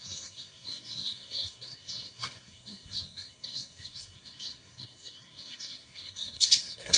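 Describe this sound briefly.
Tree sparrows chirping in quick, faint twitters while they feed.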